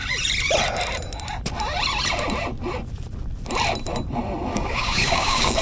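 Fishing reel being cranked to bring in a hooked bass, a run of quick, irregular mechanical clicks and scraping.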